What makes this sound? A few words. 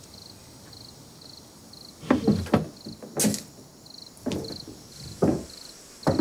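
cricket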